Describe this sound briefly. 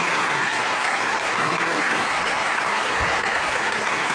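Large crowd applauding steadily, a long, dense ovation with voices mixed in.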